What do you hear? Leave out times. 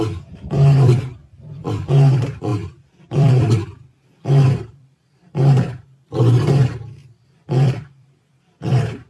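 Male lion roaring a full bout.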